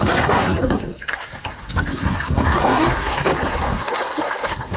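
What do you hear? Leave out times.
Sea water lapping and splashing against the hull of a small outrigger fishing boat, with wind rumbling on the microphone and occasional knocks of gear on board.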